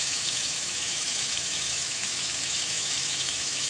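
Floured fish fillets shallow-frying in hot oil in a frying pan: a steady, even sizzle.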